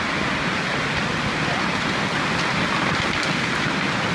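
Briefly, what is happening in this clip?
A heavy hailstorm coming down steadily, a dense, even hiss of hailstones and rain hitting the ground.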